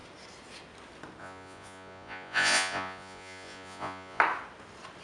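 Small jig parts and hardware handled on an MDF board: a short scraping rattle about two and a half seconds in, then two light taps about a second and a half later.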